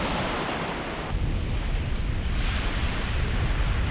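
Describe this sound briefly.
Gusty wind buffeting the microphone over small waves breaking and washing up a sandy beach, the wash swelling and fading.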